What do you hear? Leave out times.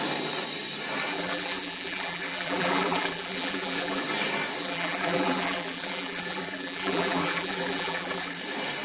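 Donmet 132A micro gas-welding torch flame hissing steadily while steel filler wire is fed into a weld on a steel pipe.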